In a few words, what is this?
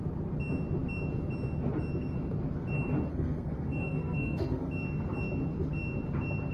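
washing machine beeps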